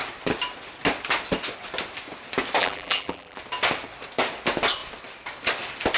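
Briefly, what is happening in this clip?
Heavy hail pelting down: a dense, irregular clatter of hailstones striking hard surfaces, with short ringing pings among the hits.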